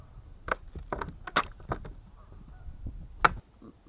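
A few sharp knocks and clicks from a fish and fishing tackle being handled against a plastic fishing kayak. The loudest is a single sharp click about three and a half seconds in, over a low rumble that stops just after it.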